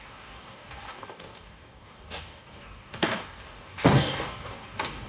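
Pieces of scrap metal clanking as they are handled and tossed: a few light clicks, then several sharper knocks, the loudest about four seconds in, ringing briefly.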